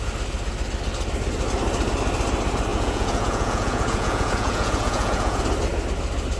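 An old tractor's engine running at idle close by, a steady sound with an even low pulsing beat that cuts in abruptly just after the start.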